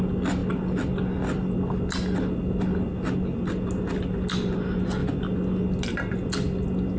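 Close-miked chewing of buffalo chicken wings: quiet, wet mouth clicks and smacks scattered through, with a few sharper clicks.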